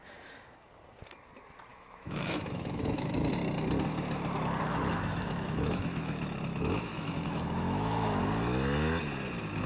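Simson S51 moped's 50 cc M541 two-stroke single-cylinder engine, coming in suddenly about a third of the way in, then pulling away and accelerating, its pitch rising and dropping back several times as it changes up through the gears.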